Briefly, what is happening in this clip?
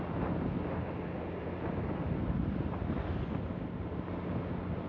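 Motor scooter's engine running under way, heard from the rider's seat with heavy wind rush on the microphone.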